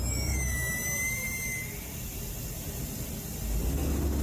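Air escaping from a Kia Morning's front tyre through the valve stem, its valve core removed to deflate it: a high whistle for about two seconds that then stops. A low hum starts near the end.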